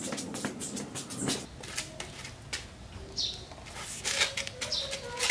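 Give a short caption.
Metal-wheeled hand truck rattling and clattering as it carries a refrigerator over a concrete floor, with many sharp knocks.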